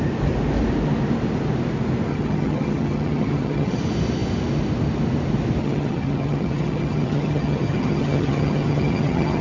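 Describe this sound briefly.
A Moscow Metro 81-765/766/767 "Moskva" train pulls out of the station, its wheels and running gear rumbling louder as it picks up speed past.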